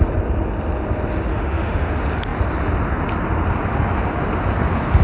Soundscapes > Urban
A bus passing the recorder in a roundabout. The sound of the bus engine and tires can be heard with some distortion at the middle of the recording. Recorded on a Samsung Galaxy A54 5G. The recording was made during a windy and rainy afternoon in Tampere.
bus, engine, passing